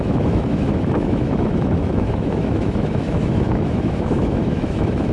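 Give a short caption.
Moving passenger train heard from an open carriage window: a steady rush of running noise and wind buffeting the microphone.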